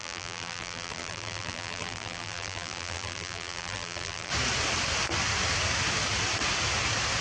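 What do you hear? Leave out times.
Steady rain hissing on forest foliage, with a few sharp taps.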